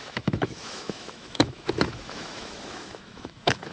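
Buckle latches on a Plano hard plastic case being unsnapped one after another: a handful of separate sharp plastic clicks and snaps, with handling rustle between them.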